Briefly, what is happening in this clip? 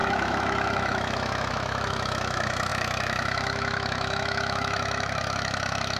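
Massey Ferguson 240 tractor's three-cylinder Perkins diesel engine running steadily under load while pulling an 11-tine cultivator through the soil. It fades gradually as the tractor moves away.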